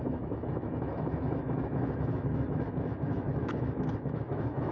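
Indian Railways passenger coach rolling along a station platform, heard from its open door: steady wheel-on-rail running noise with wind buffeting the microphone, and one sharp click about three and a half seconds in.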